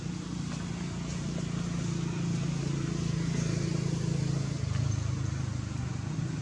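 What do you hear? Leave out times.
A motor engine running steadily.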